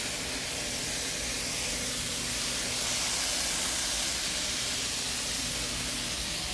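Raw bacon strips sizzling on a hot, oiled Blackstone steel griddle top: a steady, bright hiss that swells slightly midway as more strips are laid down.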